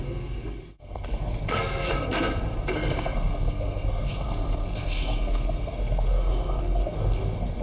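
Thick rista gravy bubbling and plopping as it simmers in an aluminium kadai, with a short clatter of the spoon about one and a half seconds in.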